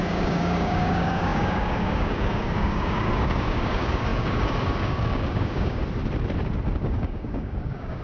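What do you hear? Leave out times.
Rental race kart's engine heard from on board, its pitch rising as it accelerates.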